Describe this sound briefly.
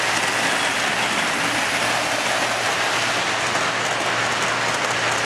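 O gauge model freight train rolling past on metal track: a steady rushing rattle of the wheels on the rails, with a low steady hum underneath.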